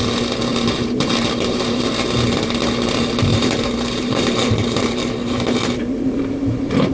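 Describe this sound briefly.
Wire-feed welder crackling and buzzing over a steady hum as beads are laid on the bumper pieces.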